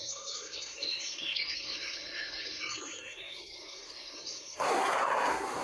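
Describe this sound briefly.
A chorus of small songbirds, many overlapping chirps and rapid trills.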